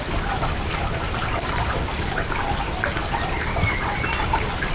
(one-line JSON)
{"title": "Sasino, summerhouse at Malinowa Road - storm fade out", "date": "2019-06-20 06:28:00", "description": "a sudden, intense storm bursts out. recording on a covered porch. It all takes only couple of minutes and the downpour stops within 20 seconds. the static of the rain changes into specious, calming ambience of water flowing in gutters, drops falling from the roof and birds in the trees nearby. (roland r-07)", "latitude": "54.76", "longitude": "17.74", "altitude": "23", "timezone": "Europe/Warsaw"}